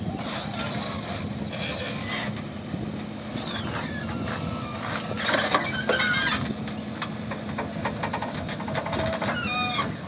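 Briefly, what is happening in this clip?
JCB backhoe loader's diesel engine running steadily under load while the backhoe digs a trench in dry soil.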